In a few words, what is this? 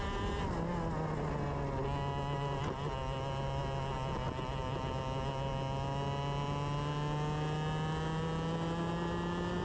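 kart engine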